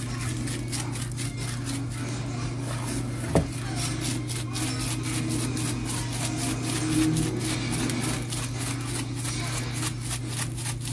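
Spice shaker being shaken over a raw chicken: a fast, even run of dry rattling shakes, over a steady low electrical hum, with a single knock about three and a half seconds in.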